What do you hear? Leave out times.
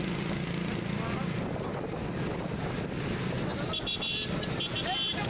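Several motorcycles riding together, engines running steadily, with men shouting over them.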